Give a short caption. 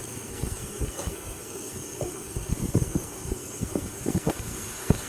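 Jetboil stove's gas burner running steadily under its cooking cup, with irregular low thumps and pops of the water coming up to a boil.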